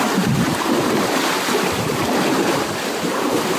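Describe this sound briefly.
Elephants wading through a shallow muddy stream, water splashing and sloshing around their legs, with wind buffeting the microphone.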